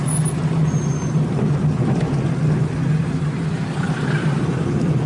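Steady low hum of a car's engine and road noise heard from inside the cabin while driving.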